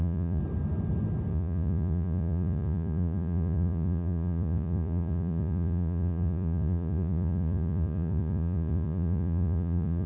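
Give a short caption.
Steady cabin noise inside an Embraer ERJ-175 airliner in flight: a low, even rush of airflow and the GE CF34-8E turbofan engines, with a thin steady whine above it.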